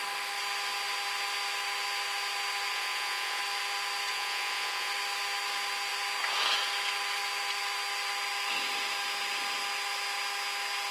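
Cessna Citation Encore's two Pratt & Whitney PW535A turbofans whining steadily, heard with the airflow rush inside the cockpit on short final: several steady high tones over an even hiss. There is a brief swell in the noise about halfway through.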